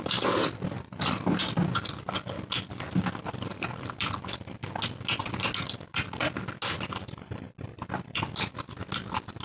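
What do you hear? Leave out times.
Two people chewing and smacking their lips as they eat chicken curry and rice by hand, heard as a dense run of irregular short wet clicks and smacks.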